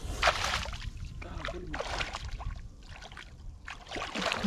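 Shallow river water splashing and sloshing in a few bursts around a wading man's feet as he moves them to shake off a crab that has bitten his foot.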